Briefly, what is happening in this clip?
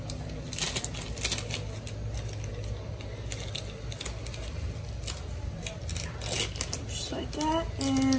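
A small clear plastic bag crinkling and rustling in fits and starts as fingers work it open.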